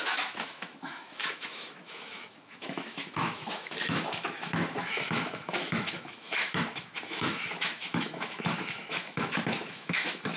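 Basketball being dribbled: a steady run of bounces, about three every two seconds, starting about two and a half seconds in.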